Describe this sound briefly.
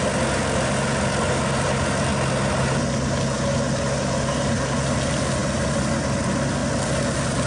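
A KANEKO crawler hammer-knife mower running steadily, its engine and spinning flail rotor making a constant low hum as it drives through and cuts down weeds and brush.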